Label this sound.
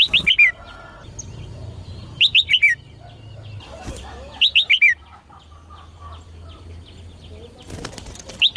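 bulbul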